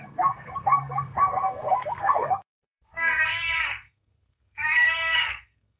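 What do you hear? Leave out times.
Plains zebra calling.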